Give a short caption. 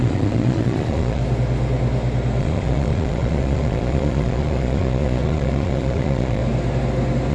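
Dixie Narco BevMax DN5800 drink vending machine's refrigeration unit running, a steady low mechanical hum.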